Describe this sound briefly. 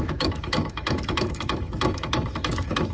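Caravan jockey wheel being wound up by its crank handle: the screw mechanism gives a rapid, irregular run of metallic clicks and rattles as the wheel is drawn up off the ground.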